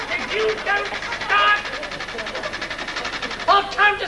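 A man's voice in short exclamations, over a fast, even rattle that stops just before the end.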